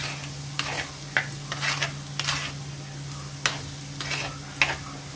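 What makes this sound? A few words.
stirring spoon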